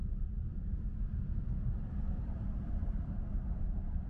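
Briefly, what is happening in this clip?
Car driving: a loud, steady low rumble of road and engine noise with no clear rhythm or pitch changes.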